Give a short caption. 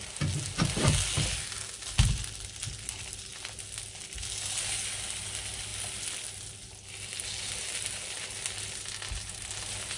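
Two plant-based burger patties sizzling as they fry in a nonstick frying pan.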